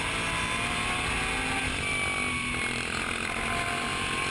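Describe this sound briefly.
Can-Am ATV engine running under way on a dirt trail, its pitch rising and falling as the throttle is worked.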